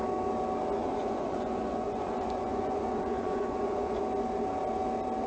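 Shop vacuum running steadily with a motor whine, its hose sucking up cut vinyl chips from the CNC router bed.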